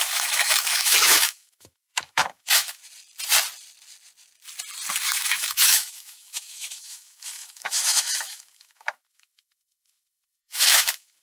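Plastic wrap being pulled off the roll and stretched over a plate: a loud crackling tear for about the first second and a half, then shorter crinkling rasps, with a sharp knock about six seconds in and one more brief rasp near the end.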